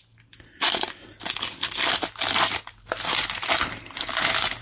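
Foil trading-card pack wrappers crinkling in gloved hands, in several bursts starting about a second in.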